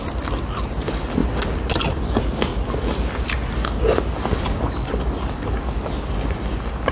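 Close-up eating sounds of fried chicken being bitten and chewed: soft scattered crunches, wet mouth clicks and finger sucking, with a few louder crunches about 1.5 and 3.5 seconds in.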